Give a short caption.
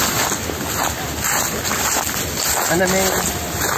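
Footsteps of someone walking through orchard grass: irregular soft steps.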